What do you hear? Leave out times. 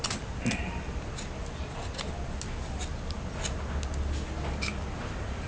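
Kitchen knife scraping and paring the bark off an avocado branch cutting in short, irregular strokes with small clicks, stripping the bark tissue so the cutting will root.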